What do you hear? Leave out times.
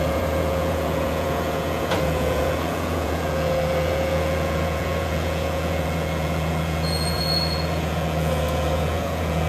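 Bobcat T740 compact track loader's four-cylinder turbocharged D34 diesel engine running steadily as the machine drives and raises its bucket, a low drone with a thin whine over it.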